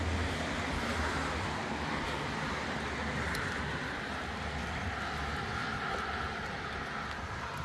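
Victory Magnum's V-twin engine idling steadily in neutral, with an even background hiss.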